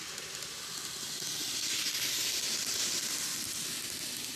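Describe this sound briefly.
N-gauge model trains, Shizuoka Railway A3000 and 1000 series, running on TOMIX canted track: a steady hiss of small wheels rolling on the rails with motor noise.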